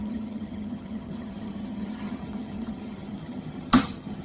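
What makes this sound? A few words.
induction heater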